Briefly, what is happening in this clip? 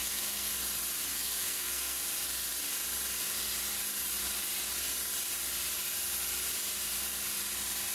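Grizzly 2x42 belt grinder running a coarse 36-grit belt while high-carbon steel is pressed against it, a steady grinding hiss of abrasive on steel.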